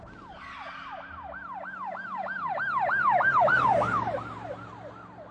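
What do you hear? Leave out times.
Police siren in a fast yelp.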